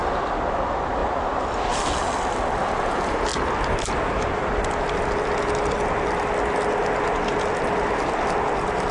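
Steady low rushing outdoor background noise, with a few sharp clicks about one and a half and three and a half seconds in and a faint steady hum through the second half.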